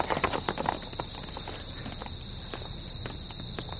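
Crickets chirping steadily, with a quick run of footsteps on a hard floor in the first second or so that thins out to a few scattered steps.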